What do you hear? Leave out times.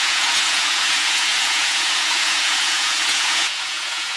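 Sauce sizzling and bubbling in a hot pan.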